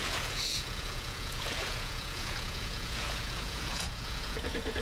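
An engine running with a steady low rumble, with a sharp knock about four seconds in.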